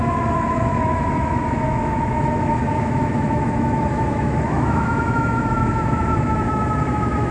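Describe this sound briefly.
Fire truck siren winding slowly down in pitch.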